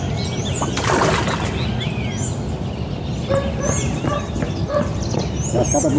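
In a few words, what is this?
birds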